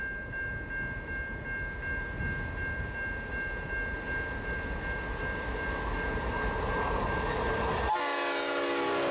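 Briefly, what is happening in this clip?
Pacific National grain train's diesel locomotives approaching, growing louder.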